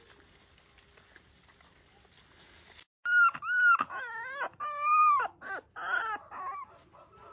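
A young pet animal gives a run of high, wavering cries that start about three seconds in. There are some half a dozen, the longest lasting over half a second, with fainter ones trailing off near the end.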